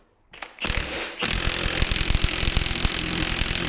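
Milwaukee 2864-20 M18 Fuel 3/4-inch high-torque cordless impact wrench spinning up briefly just under a second in, then hammering hard and rapidly on a cylinder head bolt from about a second and a half on, working to break it loose.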